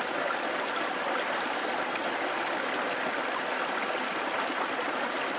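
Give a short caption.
Shallow rocky stream running over stones and pebbles: a steady, even rush of water with no pauses or single splashes.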